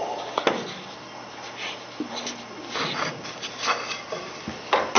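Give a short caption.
Bandsaw running and ripping thin strips off a wood board: a steady whirring hiss with a few steady tones.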